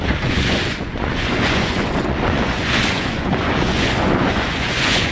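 Wind buffeting the microphone in uneven gusts, over the rushing of choppy sea water around a boat.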